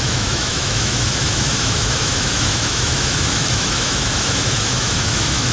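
Steady rushing roar of a waterfall pouring into a river, an even noise without distinct events.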